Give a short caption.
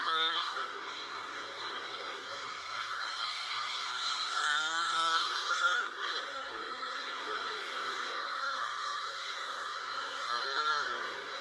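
Small two-stroke motorcycle engines of Fichtel & Sachs-engined machines, revving up and down as the throttle is opened and closed over rough grass, heard close from the rider's own bike.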